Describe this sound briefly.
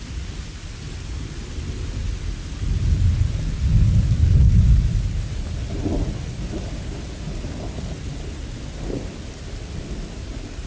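Steady rain with rolling thunder.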